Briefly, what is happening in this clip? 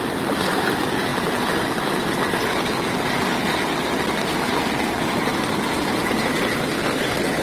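Steady rush of water from a street under floodwater.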